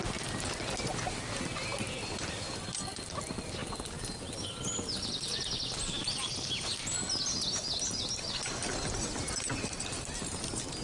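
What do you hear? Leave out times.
A horse stepping and shifting on grass, with scattered short hoof knocks over a quiet background.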